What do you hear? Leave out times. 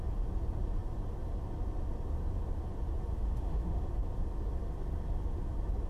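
Steady low rumble of a car's engine and road noise heard from inside the cabin as the car moves slowly in dense traffic.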